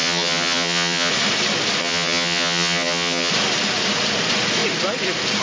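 Sheet-fed printing press running at production speed, a loud steady mechanical noise with a rapid even rhythm and a low hum. Voices murmur faintly under it near the end.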